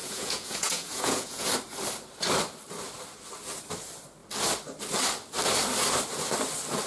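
Protective wrapping rustling and rubbing as it is pulled off a subwoofer, in a string of short, uneven swishes and crinkles.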